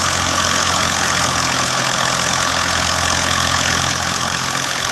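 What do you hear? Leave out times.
New Holland 480 tractor's three-cylinder diesel engine running steadily.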